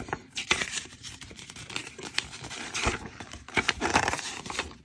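Paper rustling and crinkling as a folded installation manual is handled and unfolded, in an uneven run of rustles and crackles.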